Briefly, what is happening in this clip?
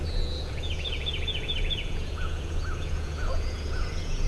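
Birds calling in the woods.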